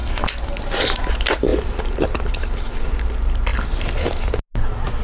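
Close-miked eating sounds: biting and chewing pieces of braised pork, a string of scattered wet mouth clicks. The sound drops out for an instant shortly before the end.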